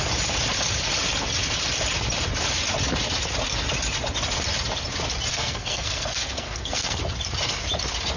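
Ride in a horse-drawn carriage: hooves clip-clopping and the cart rattling over a steady road noise. The sound cuts off abruptly near the end.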